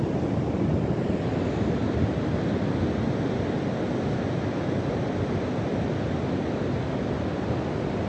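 Steady rush of surf and wind on an open beach, an even noise with no breaks, swelling slightly about a second in.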